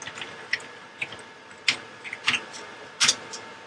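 Computer keyboard keys being pressed one at a time, about a dozen irregular clicks as a password is typed, with a louder key press about three seconds in.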